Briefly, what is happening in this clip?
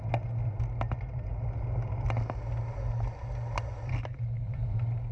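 Steady low rumble and rattle of a bicycle rolling over wet brick pavement, picked up by a handlebar-mounted action camera, with wind noise on the microphone.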